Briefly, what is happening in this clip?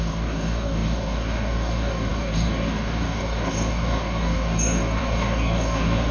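Heavy diesel earthmoving machinery running steadily, from a bulldozer and dump truck at work.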